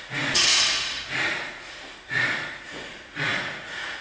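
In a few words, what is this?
heavy breathing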